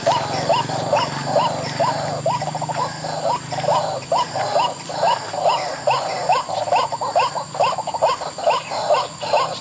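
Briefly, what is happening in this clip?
White-breasted waterhen calls played from a bird-trapping lure speaker.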